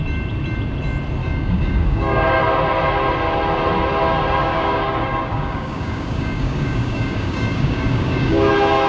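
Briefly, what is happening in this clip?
BNSF freight locomotive's multi-note air horn sounding a series of long and short blasts as the train approaches. Under the horn.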